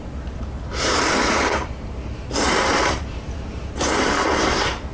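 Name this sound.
slurping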